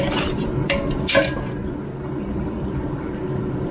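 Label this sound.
wok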